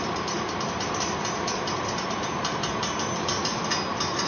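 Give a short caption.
Chopped onion and garlic frying in oil in a covered stainless steel pot.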